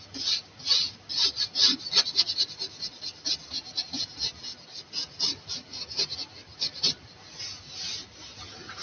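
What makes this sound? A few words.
paintbrush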